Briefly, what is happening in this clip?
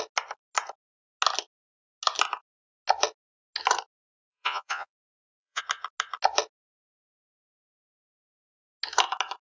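Typing on a computer keyboard.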